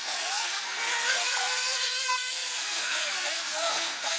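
Several 1/8-scale nitro RC buggies racing, their small glow-fuel engines whining, the pitches rising and falling as they accelerate and brake.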